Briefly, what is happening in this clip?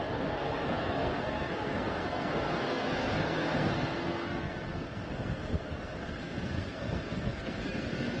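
Motorcycle on the move, its engine running under heavy wind rush on the microphone.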